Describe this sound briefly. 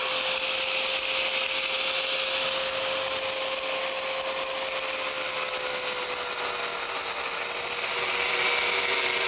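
Angle grinder with a carborundum abrasive wheel cutting through a fiberglass-reinforced polymer column, with a vacuum drawing off the dust beside the cut. It gives a steady motor whine under a harsh, hissing grind that runs without a break.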